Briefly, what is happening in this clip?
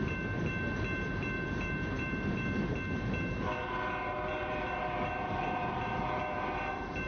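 Freight train passing.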